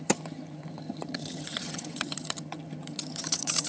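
Phone handling noise as the phone is turned around: scattered clicks and rubbing on the microphone, thickening into a crackling rustle near the end.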